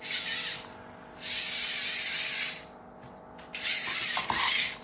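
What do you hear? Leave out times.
VEX IQ clawbot's smart motors whirring in about six short bursts, with a few small clicks, as the robot drives up, grabs a cube with its claw and lifts it with its arm.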